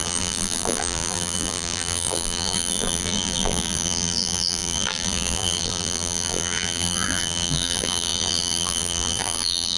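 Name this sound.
footsteps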